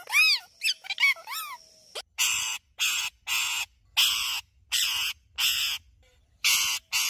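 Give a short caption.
Indian ringneck and Alexandrine parakeets calling: quick warbling chirps and whistles.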